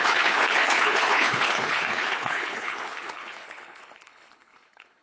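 Audience applauding, a dense patter of clapping that fades away over the last few seconds.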